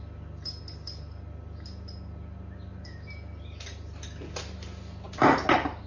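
Kitchen utensils and a mixing bowl clattering while flour and ground almonds are weighed out: light scattered clicks, then two loud sharp knocks a little past halfway through.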